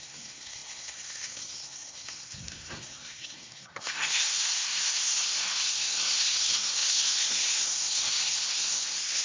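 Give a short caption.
Pangas fish frying in hot oil.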